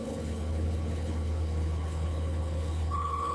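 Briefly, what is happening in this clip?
Bobcat S770 skid-steer loader's diesel engine running steadily as it moves hay bales.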